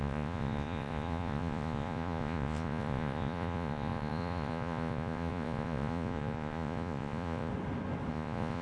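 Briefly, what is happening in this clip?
Research vessel's machinery running steadily on the aft deck: a loud, even drone of several steady hum tones over a low rumble.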